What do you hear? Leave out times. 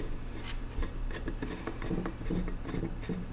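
Small screws being turned with a hex key into a machined aluminium flange.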